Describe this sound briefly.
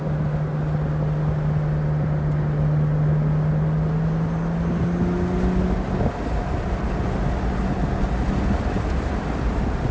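Porsche 911 Targa 4S's twin-turbo flat-six running at steady revs under way on track, heard from inside the cabin over road and tyre noise.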